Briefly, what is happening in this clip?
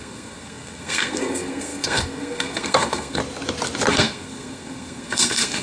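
Paper sleeve of a Tirol Choco MIX chocolate multipack being torn open and crinkled.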